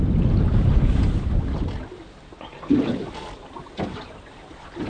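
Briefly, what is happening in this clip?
Wind rushing over the microphone and choppy water slapping around a small boat.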